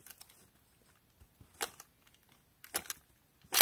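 Sharp metallic clicks and clacks from an AR-10 pistol in .308 being worked by hand to clear a stoppage, where a round failed to go fully into the chamber. There are three or four short clacks, the loudest near the end.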